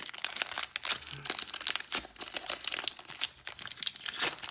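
Foil wrapper of a Pokémon Cosmic Eclipse booster pack crinkling and crackling as it is torn open by hand, a dense run of sharp crackles.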